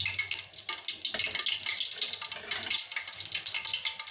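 Hot cooking oil sizzling and crackling in a steel pan, heating up for frying. There is a sharper, louder burst of noise just before the end.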